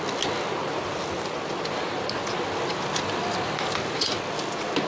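Scattered faint ticks and crackles of fingers pressing and smoothing vinyl wrap film onto a plastic key fob, with a small cluster of clicks about four seconds in, over a steady hiss.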